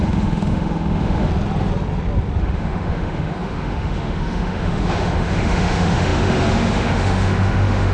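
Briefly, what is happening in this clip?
Engine hum of passing motor vehicles.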